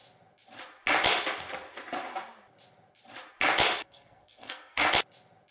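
Skateboard striking a concrete floor with three loud sharp cracks, about half a second in, midway and near the end, each echoing in an enclosed concrete space.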